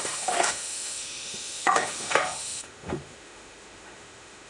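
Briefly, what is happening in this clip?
Small metal parts of a petrol generator engine clinking and tapping as it is taken apart by hand.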